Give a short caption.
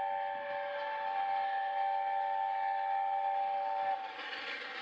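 Coaches of a passenger train rolling past.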